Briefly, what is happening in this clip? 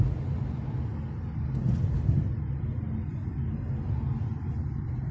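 Steady low engine and road rumble of a car moving in slow traffic, heard from inside the cabin, with a few light clicks.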